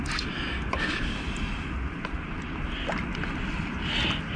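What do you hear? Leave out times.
Gloved hand handling and scraping wet rocks.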